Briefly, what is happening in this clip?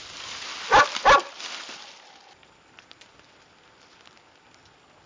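A dog barking: nine short, sharp barks in quick groups of one to three, over the rustle of dry palm fronds being handled.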